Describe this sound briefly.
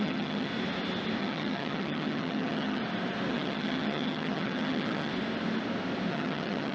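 Jet airliner engines running steadily, an even hiss with a faint whine in it: an Airbus A350-900 with Rolls-Royce Trent XWB engines.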